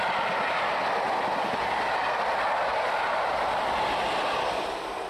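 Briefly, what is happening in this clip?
Passenger train's coaches rolling past on the rails, a loud steady rumble of wheels.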